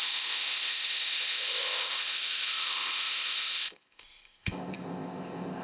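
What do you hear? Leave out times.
Belt grinder's abrasive belt grinding the profile of a knife blade from saw-blade steel: a steady, loud, harsh hiss.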